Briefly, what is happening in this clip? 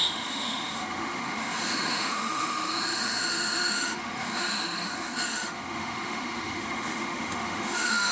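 Mini wood lathe running with a steady motor hum while a hand-held tool scrapes and cuts a spinning ebonite rod, turning it down to diameter; the cut gives short high-pitched squeals now and then.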